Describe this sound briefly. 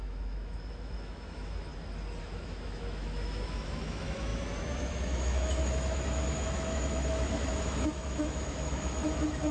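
Diesel freight locomotives, including VL-class VL356, passing under power: their engines run ever louder as they draw level.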